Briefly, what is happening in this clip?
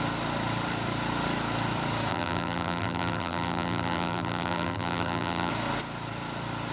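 The small engine of a Takakita SW1100W crawler bale wrapper runs steadily as the machine turns a round bale of rice silage and wraps it in stretch film.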